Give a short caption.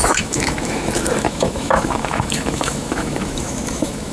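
Close-miked eating sounds of spicy stew with meaty bones and rice: wet chewing and biting meat off the bone, with many sharp smacking clicks throughout.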